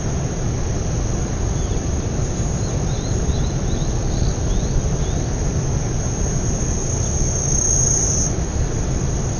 Omifuji, Yasu City, Shiga Prefecture, Japan - Cicada
A lone cicada singing in a Japanese cherry tree along a path beside a small river. The high-frequency sound of the cicada can be heard over the rumble of a waterfall and some human sounds. (WLD 2017)
17 July, 12:30